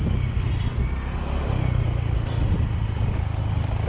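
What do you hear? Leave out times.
Motorbike ride heard from the bike itself: the engine's steady running mixed with tyre and road noise and rushing air on the microphone.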